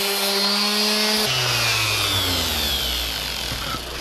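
Random orbital sander running on a carved hardwood panel with a steady hum, then switched off about one and a half seconds in and winding down with a falling whine. A knock near the end as the wooden piece is handled.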